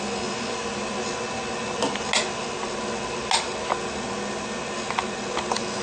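Water drops falling from a bathtub faucet and landing in the tub: a few scattered sharp plinks, the two loudest about two and three seconds in, over a steady low hum.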